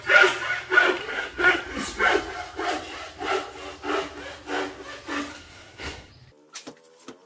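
Hand saw cutting wood in steady back-and-forth strokes, about one and a half a second, each stroke rasping with a slight ring. The sawing stops about five and a half seconds in, followed by a few faint clicks.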